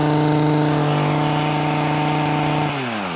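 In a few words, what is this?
hedge trimmer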